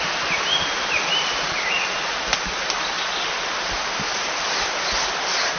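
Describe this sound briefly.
Outdoor woodland background with a small bird giving a short run of chirps.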